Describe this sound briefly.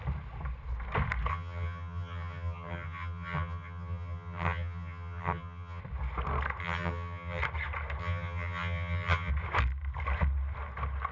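Water rushing and splashing along an RS600 dinghy's hull under sail, with wind rumbling on the microphone and frequent knocks of chop against the hull.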